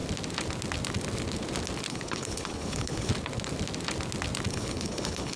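Large bonfire of brush, pine needles and stacked tree logs burning as it takes hold, with dense crackling and popping over a steady low rush.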